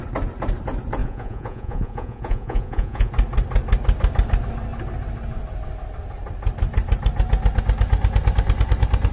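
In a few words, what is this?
tractor engine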